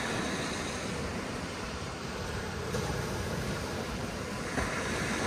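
Steady sea surf: small waves breaking and washing up a sandy beach, with a low rumble of wind on the microphone.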